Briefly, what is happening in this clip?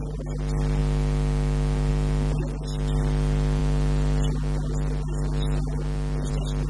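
Steady electrical mains hum on the recording: a constant low buzz with a stack of overtones.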